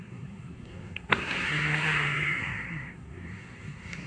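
Handling noise from the filming phone being moved: a sharp click a little over a second in, then about a second and a half of rushing, rubbing noise on the microphone.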